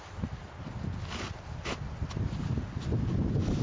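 Wind buffeting the microphone with a low rumble that builds toward the end, over a few short rustles of rope being drawn through by hand as a knot is tied.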